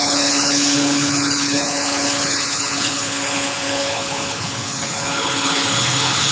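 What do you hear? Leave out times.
Cordless 36-volt battery pressure washer running under load, a steady motor-and-pump whine with the hiss of its water jet spraying onto an air conditioner's fan and coil.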